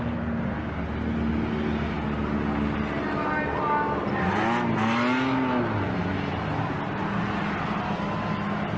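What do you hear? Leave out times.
Several speedway car engines running as the cars lap a dirt track towing caravans.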